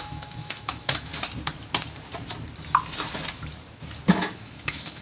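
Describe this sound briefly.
Wet hands patting, slapping and pressing a ball of maize dough into shape, making irregular soft pats and sharp clicks after a quieter start.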